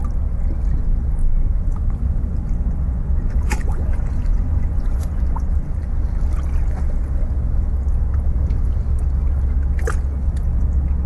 porto di Palermo (Romanlux) 6/2/10 h 10,30
mare tranquillo con gabbiani e nave che parte. (EDIROL R-09hr)